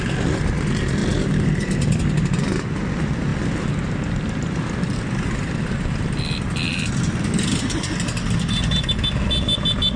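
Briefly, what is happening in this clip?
A procession of classic and modern motor scooters riding past one after another, their small engines making a continuous mixed drone.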